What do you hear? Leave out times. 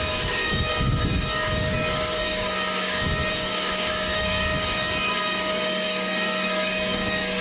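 Nike missile launcher's erecting gear running with a steady machine whine as it raises the missile to vertical.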